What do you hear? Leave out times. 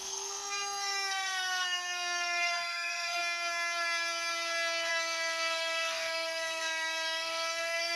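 Handheld rotary tool with a carving bit cutting into a wooden walking stick.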